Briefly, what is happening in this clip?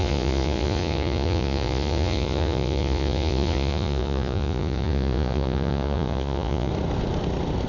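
Mini bike's 5 hp Honda single-cylinder engine at full throttle on a top-speed run.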